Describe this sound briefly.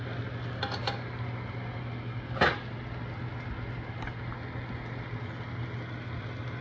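Dogfish fillets sizzling gently in butter in a nonstick frying pan, over a steady low hum.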